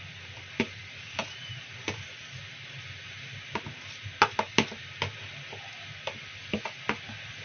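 Metal spoon stirring a spice paste in a plastic bowl, clicking and knocking against the bowl about a dozen times at irregular intervals, most thickly around the middle.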